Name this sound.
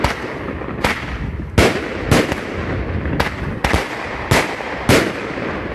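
fireworks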